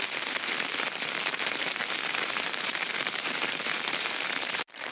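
Steady rain falling, a dense, even patter of drops with no let-up; it cuts out for an instant near the end.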